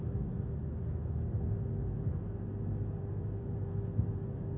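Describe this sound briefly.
Road noise inside a car cruising on a highway: a steady low rumble of tyres and engine with a faint steady hum.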